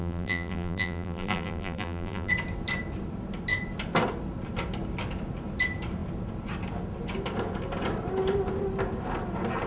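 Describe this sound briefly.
Movable-shelving control keypad beeping as its buttons are pressed: some thirty short, high beeps, singly and in quick runs, with sharp clicks between them.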